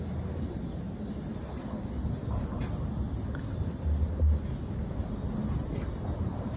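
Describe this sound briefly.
Outdoor background noise: a steady high-pitched hiss over a low rumble, broken by a few dull bumps.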